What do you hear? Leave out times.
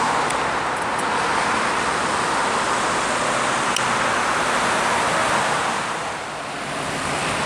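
Steady road noise of a car driving, heard from inside the car.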